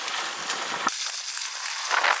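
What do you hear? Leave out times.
Wind buffeting the microphone over choppy sea water.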